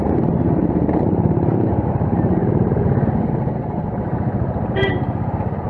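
Motorcycle engine running steadily, with a short vehicle horn toot about five seconds in.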